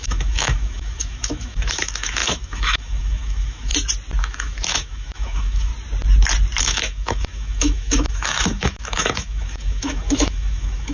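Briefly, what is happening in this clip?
Paper stickers being peeled off their backing sheets with tweezers and pressed down onto a paper scene: irregular crackly peeling with many sharp clicks and taps, over a low rumble through the first two-thirds.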